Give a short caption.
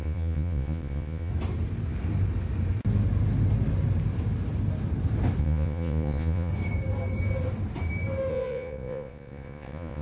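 Inside a moving city bus: steady low engine and road rumble as it drives.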